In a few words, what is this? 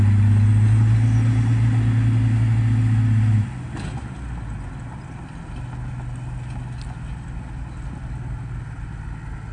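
truck engine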